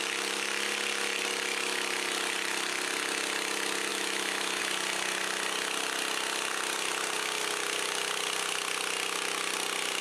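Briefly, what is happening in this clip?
Modified garden tractor's engine running steadily at an even pitch while it slowly drags a weight-transfer sled.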